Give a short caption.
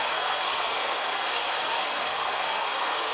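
Kwik-Way portable valve seat cutter running steadily under power, a motor whine over a hiss, as it cuts the seat pocket in a Ford Model A engine block for an exhaust valve seat.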